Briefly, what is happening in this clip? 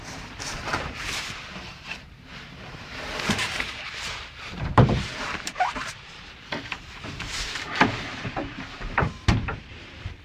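Wooden cupboard and locker doors in a caravan interior being opened and shut by hand: an irregular run of clicks, knocks and thuds from the doors and their catches.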